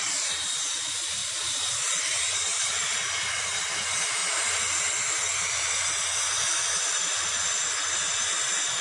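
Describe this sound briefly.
Brazing torch flame hissing steadily as copper refrigerant line joints on a heat-pump compressor are brazed.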